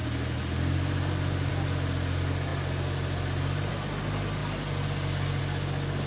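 An engine running steadily at idle, a low even hum that gets a little louder about a second in.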